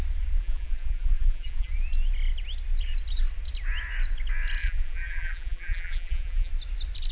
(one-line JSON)
{"title": "Dartmoor: Haytor lower Car Park 8.30am - Haytor lower Car Park 8.30am", "date": "2011-03-23 11:57:00", "description": "recorded at Haytor lower Car Park at 8.30am waiting for other participants to show p.", "latitude": "50.58", "longitude": "-3.75", "altitude": "334", "timezone": "Europe/London"}